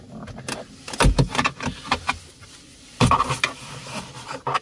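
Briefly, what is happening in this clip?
Plastic clicks and scrapes of a plastic trim tool prying at the plastic sensor cover behind a BMW's rear-view mirror.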